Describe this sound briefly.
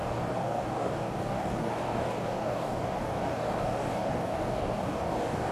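Steady road noise of a car driving through a highway tunnel, heard from inside the cabin: an even rush of tyres and engine with a constant low hum.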